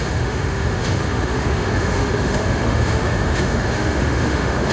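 Steady roar of gas burner flames firing under large aluminium biryani pots, with a few faint light clicks on top.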